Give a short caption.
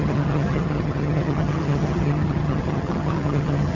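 Fishing boat's engine running steadily under way, a constant low drone, with water rushing along the hull and wind on the microphone.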